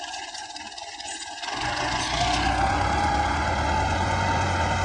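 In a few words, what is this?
tractor engine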